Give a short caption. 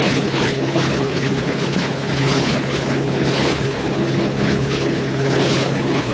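A motorboat's engine running steadily under way, with wind and water noise.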